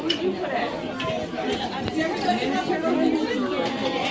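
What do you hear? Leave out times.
Crowd chatter of children and adults talking over one another.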